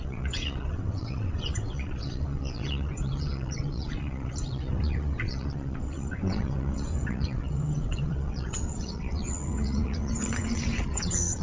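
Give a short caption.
Small birds chirping repeatedly.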